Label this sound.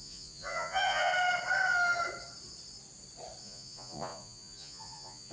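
rooster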